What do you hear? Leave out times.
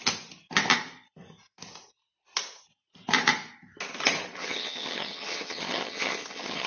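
A Pigeon 900 ml pull-cord hand chopper is worked with an onion inside, its blades spinning and its ratchet clicking.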